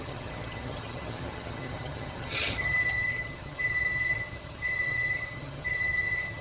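Microwave oven beeping four times, about a second apart, faint and from another room: the end-of-cooking signal that the soup's heating time is up. A short rustle comes just before the first beep.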